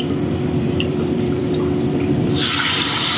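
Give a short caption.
Half a cup of water poured from a plastic measuring cup onto granulated sugar in a non-stick pan to start a sugar syrup.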